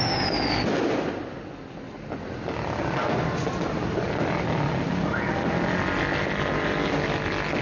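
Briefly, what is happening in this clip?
Heavy rain and motorbike and car traffic on a wet street, with people's voices and occasional sharp pops.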